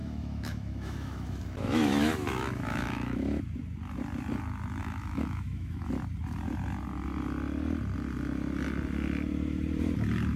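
Dirt bike engines running and revving as riders hold wheelies, with a loud, wavering burst of revs about one and a half seconds in.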